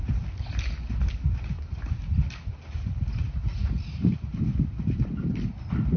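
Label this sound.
horse hooves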